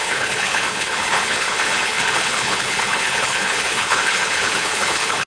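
A pot of yukgaejang (spicy beef stew) simmering on the stove, a steady hiss that cuts off suddenly near the end.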